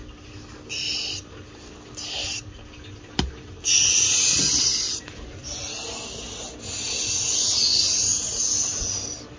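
Plush toys rustling and rubbing against each other and the fabric sides of a storage bin as a hand rummages in and grabs one, in several scratchy bursts that get longer in the second half. A single sharp click about three seconds in.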